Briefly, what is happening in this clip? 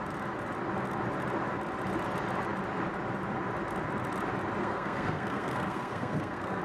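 Steady road noise of a car driving along at a steady speed: tyres rolling on asphalt with the engine running underneath.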